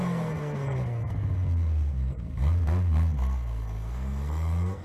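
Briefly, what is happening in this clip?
A 2000 Pontiac Sunfire's four-cylinder engine doing a burnout.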